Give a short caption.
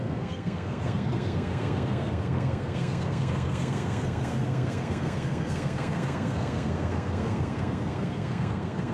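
Double-stack intermodal container well cars rolling past on steel rails: a steady, loud rumble of wheels and rail joints with clickety-clack.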